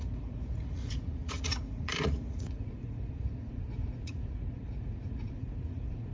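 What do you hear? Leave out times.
Steady low hum of bench noise while circuit-board components are handled and soldered.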